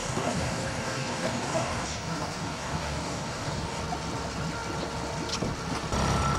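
Small outboard motor idling steadily, growing louder about five and a half seconds in.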